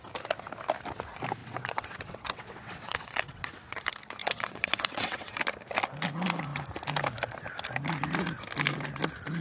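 Two dogs tugging at a crumpled plastic bottle: the plastic crackles and crinkles in their jaws, and from a little past halfway one of them growls in a run of short low growls.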